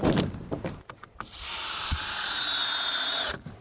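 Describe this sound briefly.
Cordless drill driving a screw through a 2x4 purlin into a roof truss.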